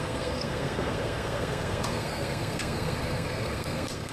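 Toyota 4Runner's engine running at low revs as it crawls slowly along a dirt trail, a steady low rumble with a few sharp clicks about halfway through and near the end.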